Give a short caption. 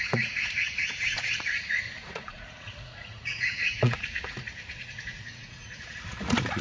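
Outdoor chorus of birds and insects chirping, over splashes and knocks of muddy water being bailed out of a dug fish pit with a plastic basin.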